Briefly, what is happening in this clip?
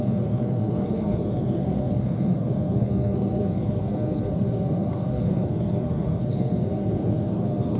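ET2M electric multiple unit running along the line, heard from inside the passenger car: a steady low rumble of wheels and running gear on the rails, with a constant electrical hum over it.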